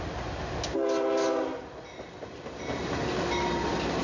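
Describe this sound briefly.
A freight train's low rumble building as it approaches.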